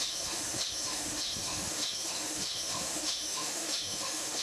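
Orr & Sembower vertical stationary steam engine running on compressed air: a steady rhythm of hissing exhaust puffs, about three every two seconds, with light knocks from the running gear. An air compressor drones under it.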